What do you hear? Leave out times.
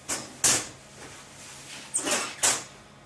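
Bakery deck oven being loaded.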